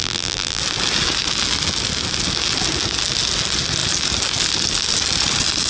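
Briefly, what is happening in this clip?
Wood fire crackling under a hot cooking slate, with a steady sizzling hiss from the oiled slate.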